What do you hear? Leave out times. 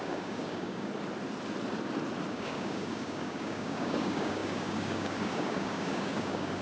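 Viking 62 Convertible sportfishing yacht running fast past, a steady low drone from its twin diesel engines under the rush of its bow spray and wake.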